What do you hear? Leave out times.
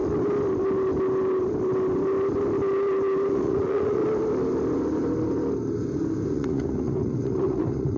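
Pure stock race cars' engines running hard around a dirt oval, a loud steady engine note whose pitch rises and falls slightly as the cars circle.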